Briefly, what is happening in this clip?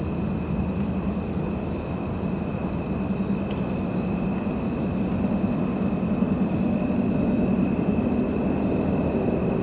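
Insect chorus of crickets.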